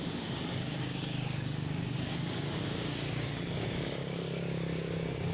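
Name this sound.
motorcycle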